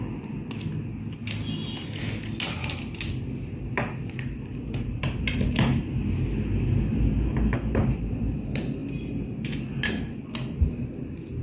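Irregular small clicks and taps as the glass bulbs and twisted plastic-sheathed wire of a decorative light string are handled, over a steady low hum.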